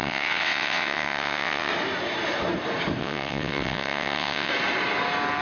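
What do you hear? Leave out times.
The Shockwave jet truck's three afterburning Westinghouse J34-48 turbojets running at full power.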